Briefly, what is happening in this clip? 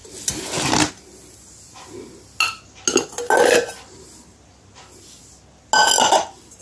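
Bowls and plates, crockery and enamelware, being handled and set down on a hard surface: a series of separate clinks and short clatters, some ringing briefly, with sliding and rubbing between.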